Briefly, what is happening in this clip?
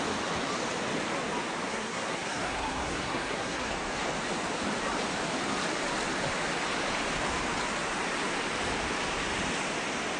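Steady wash of sea surf breaking on a sandy beach, with faint voices in the background.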